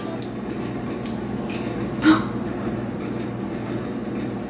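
Wire whisk stirring batter in a mixing bowl: scattered light clicks and scrapes against the bowl, with one short louder sound a little over two seconds in.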